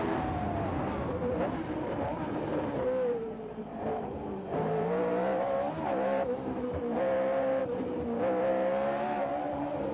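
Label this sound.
race car engine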